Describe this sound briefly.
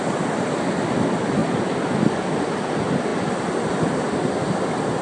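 Ocean surf breaking and washing up a sandy beach: a steady wash of waves.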